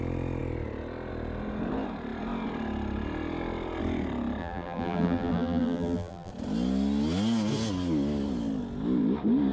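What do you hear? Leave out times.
Dirt bike engine revved in repeated short bursts.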